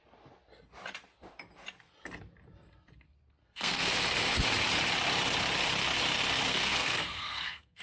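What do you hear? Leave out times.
Cordless impact wrench hammering at the pinion nut on a Dana 44 axle's pinion flange.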